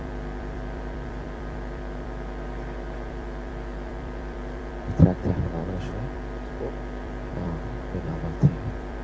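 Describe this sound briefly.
Steady electrical mains hum, a stack of even tones.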